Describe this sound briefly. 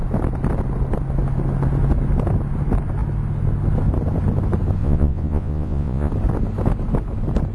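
Car running steadily at highway cruising speed, a low engine drone under heavy wind noise on the microphone and road noise, heard from inside the moving car.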